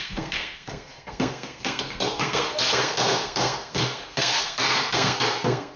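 Wooden spoons striking a plastic folding tabletop again and again in rapid, irregular taps, several a second, as toy spiders are swatted.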